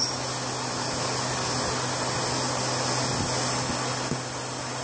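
CNC milling machine spindle running with a steady high-pitched whine over a low hum, as a small end mill circle-mills a hole in a sheet-metal receiver.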